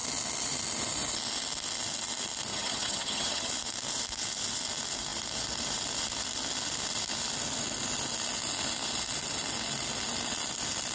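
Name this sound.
welding arc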